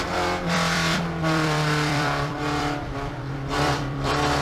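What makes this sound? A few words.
race car engine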